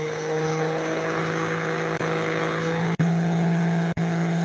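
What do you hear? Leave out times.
Diesel Ram pickup at full throttle pulling a weight-transfer sled.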